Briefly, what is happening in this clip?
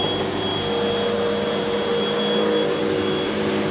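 Hoover WindTunnel upright vacuum cleaner running steadily on carpet with a high whine, sucking up a pile of hair and lint.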